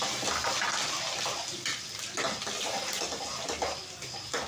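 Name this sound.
frying food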